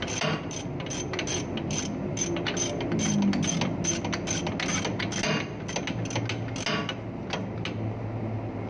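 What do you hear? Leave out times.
Hand ratchet wrench clicking as it turns a bolt.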